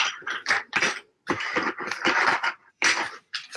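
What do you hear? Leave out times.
LEGO bricks clattering and clicking as hands handle and rummage through the small plastic pieces on a table, in irregular bursts of rattling and rustling.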